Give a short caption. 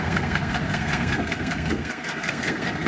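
WDM-3A diesel-electric locomotive's ALCO 251 sixteen-cylinder turbocharged engine running under load as it hauls a freight train, growing louder as it approaches.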